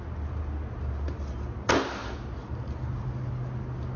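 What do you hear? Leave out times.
A paperboard box sliding against its cardboard shipping tray.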